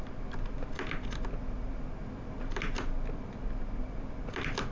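Computer keyboard and mouse clicks in three quick clusters, about two seconds apart, over a faint steady low hum.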